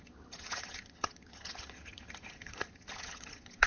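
A small plastic packaging bag crinkling as it is handled and opened by hand, with a few sharp crackles of the film.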